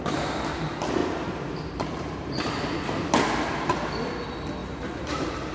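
Badminton rally: sharp racket strikes on a shuttlecock about every second, with brief squeaks of shoes on the court floor.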